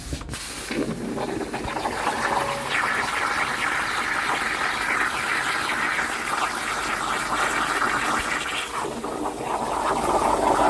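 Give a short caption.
CNC plasma cutter's arc cutting metal.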